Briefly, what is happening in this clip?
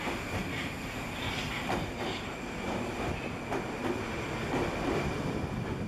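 Moscow Metro train running through the station without stopping: a heavy rumble with wheels clattering over the rail joints.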